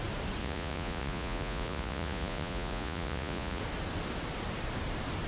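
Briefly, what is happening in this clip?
Steady white noise: an even hiss spread across all pitches, unchanging throughout.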